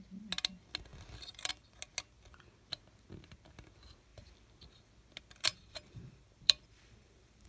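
Irregular light clicks and scratches of a wire and a small hand tool being worked at the screw terminals of a metal fire-alarm strobe mounting plate, with a couple of sharper clicks in the second half.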